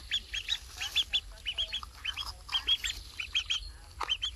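Duckling peeping over and over in short, high calls, about five a second. There is a light click near the end.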